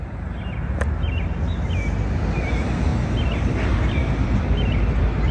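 Birds chirping over a low, steady rumble that grows louder. Near the end a train horn starts sounding, a chord of several steady tones.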